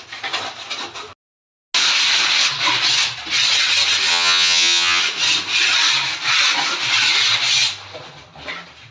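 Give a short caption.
Hand sanding of a filled plaster wall with a sanding block: quick back-and-forth scraping strokes.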